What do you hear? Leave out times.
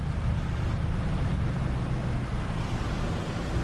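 Pickup truck driving, heard from inside the cab as a steady low engine and road drone.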